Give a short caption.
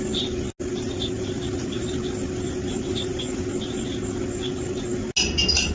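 A faint steady hum with faint, regular high chirps.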